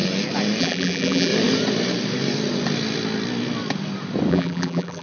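Motocross dirt bike engine revving up and down as the bike is ridden around a dirt track, growing fainter toward the end as it moves away.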